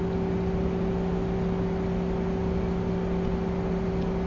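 Steady, loud machine hum: a constant low drone with a second tone an octave above it, over an even rushing noise that does not change.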